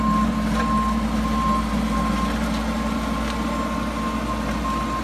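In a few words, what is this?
skid steer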